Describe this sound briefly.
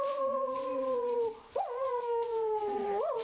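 Salukis howling: long, held howls that slowly fall in pitch.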